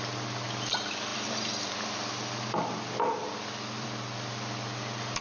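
Four sharp, drip-like plinks at uneven spacing over a steady low electrical hum.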